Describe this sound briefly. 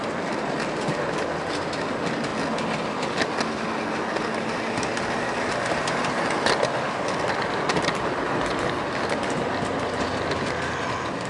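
O-gauge model train running along three-rail track, heard from a camera car riding aboard: a steady rumble of motor and wheels with small clicks over the rail joints.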